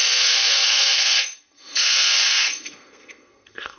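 Homemade battery-powered chainsaw knife running with a steady high buzz as its blade saws through a breaded pork cutlet. It stops about one and a half seconds in, runs again briefly for under a second, then cuts off, leaving a few faint clicks.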